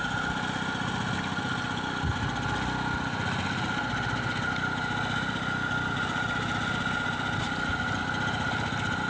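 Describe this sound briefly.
Small engine running steadily at an even idle.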